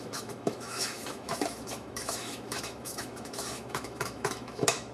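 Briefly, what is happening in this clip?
A metal fork stirring cornbread batter in a stainless steel mixing bowl.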